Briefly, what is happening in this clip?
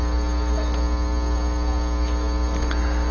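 Steady electrical mains hum: a low buzz with many evenly spaced overtones, unchanging throughout.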